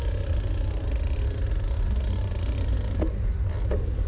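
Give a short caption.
Wind buffeting the microphone of an action camera on a moving bicycle: a loud, steady low rumble.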